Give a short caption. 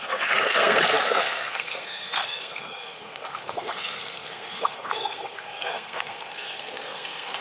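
Water splashing and trickling as macaques wade and swim in a shallow pool.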